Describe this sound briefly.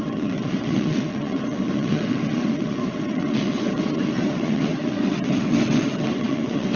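Kawasaki R160B subway train running at speed, heard from inside the car: a steady rumble of wheels on rail, with a few brief clicks.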